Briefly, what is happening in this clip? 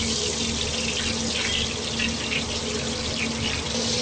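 Hot oil sizzling steadily in a large deep-frying wok as potato slices are cut into it, over a low steady hum.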